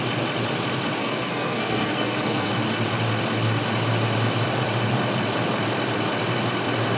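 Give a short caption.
Steady low rumble of idling vehicle engines, the stationary limousine and motorcade waiting with engines running.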